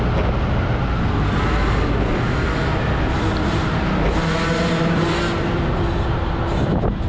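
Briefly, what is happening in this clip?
Steady wind noise on a GoPro microphone while riding a road bike, over the hiss of the tyres on the road.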